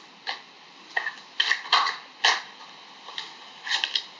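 A deck of oracle cards being shuffled by hand: a string of irregular short snaps and slaps as the cards are cut and tapped together.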